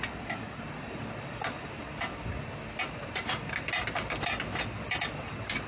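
Screwdriver undoing the small screws that hold a desktop computer's USB port board: a run of sharp small clicks, scattered at first, then coming quickly for a couple of seconds from about three seconds in.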